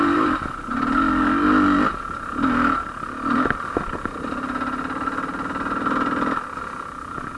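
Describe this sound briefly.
GasGas EC300 two-stroke enduro motorcycle engine being ridden on a trail, revving in repeated bursts of throttle and dropping back between them, with a steady high whine underneath.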